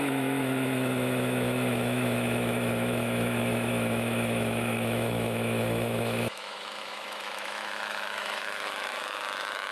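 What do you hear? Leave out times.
Single-cylinder nitro glow engine of a radio-controlled model speedboat running flat out on 10% nitro fuel.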